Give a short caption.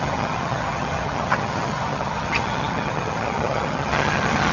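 A distant siren wailing slowly, its pitch falling.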